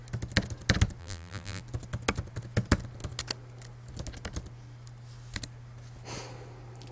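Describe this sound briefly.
Typing on a computer keyboard.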